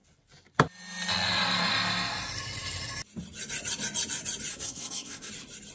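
A sharp hit, then a long rasping scrape, then quick back-and-forth rasping strokes, about five a second: a knife blade being worked over a sharpening stone.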